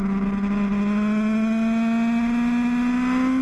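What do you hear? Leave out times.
Motorcycle engine heard from the rider's own bike, its note falling and rising smoothly as the throttle is eased and opened through the bends.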